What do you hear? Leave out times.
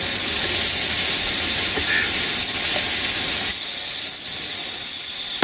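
Birds chirping over a steady, thin, high insect drone.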